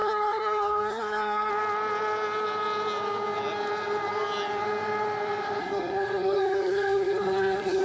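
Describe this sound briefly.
Racing hydroplane engine running at high speed: a loud, steady high-pitched whine with a slight wobble in pitch.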